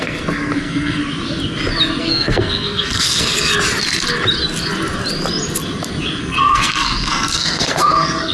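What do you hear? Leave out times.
Birds chirping.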